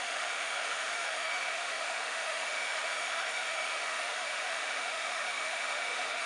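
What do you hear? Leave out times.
Small handheld hot-air blower running steadily, an even rushing hiss with a thin motor whine, blowing warm air on a cigar box's paper label to soften its glue so it can be peeled off.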